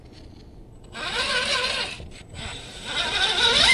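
Redcat Everest 10 RC crawler's stock brushed 540 motor and gear train whining as it is driven: a short burst about a second in, then a whine that rises in pitch and grows louder from about three seconds in, as the crawler climbs a wall under load.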